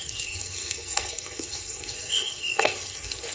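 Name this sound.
bird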